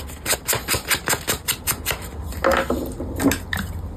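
Cardstock journal card being handled and turned over over paper album pages: a run of small irregular clicks, taps and rustles of card on paper.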